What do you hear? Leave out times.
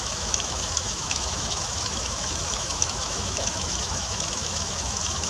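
Water trickling and splashing steadily down a small rock cascade, with many small drip ticks scattered through it.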